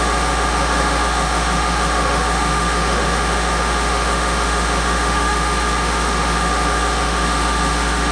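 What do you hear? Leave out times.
Air compressor motor running with a loud, constant drone and hum, supplying air to a paint spray gun.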